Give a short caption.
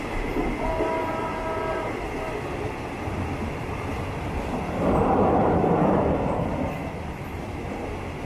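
Passenger train running, heard from a carriage window: a steady rumble and rattle of the cars.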